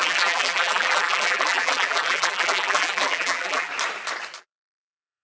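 Audience applauding, a dense patter of many hands clapping that fades and stops just before four and a half seconds in.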